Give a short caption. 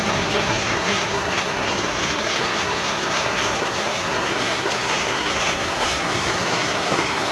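Heavy rain falling in a steady, even hiss.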